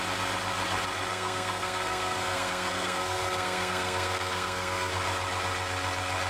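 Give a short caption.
A 1x30 belt sander running steadily, its motor humming loud and even, while a knife blade held in a C-clamp is dabbed against the belt at the platen edge to grind a rock pattern into the steel.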